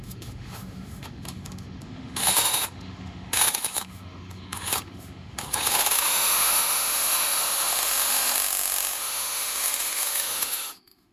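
Milwaukee Hackzall one-handed reciprocating saw with a metal-cutting blade sawing through a galvanized steel bracket clamped in a bench vise. After a steady low hum come a few short bursts, then one continuous cut of about five seconds that stops abruptly near the end, as the bracket is cut through.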